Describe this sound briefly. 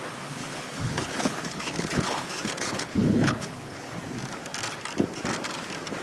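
Wooden dog sled gliding over snow behind its team, a steady hiss of the runners with wind buffeting the microphone. Scattered clicks and knocks run through it.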